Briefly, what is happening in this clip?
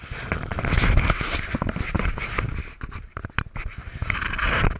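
Gorse and scrub brushing and scratching against a body-worn camera, with scrapes and clicks of footsteps on rock, in uneven rushes.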